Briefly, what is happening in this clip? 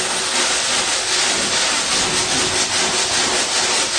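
Sand being sifted in a hanging sieve shaken back and forth.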